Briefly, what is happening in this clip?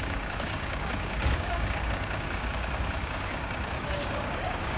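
City bus diesel engines running at a stop, a low steady rumble.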